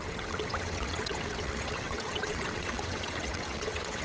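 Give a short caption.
Water welling up and bubbling in a shallow spring over rock: a steady wash of running water with scattered small splashes.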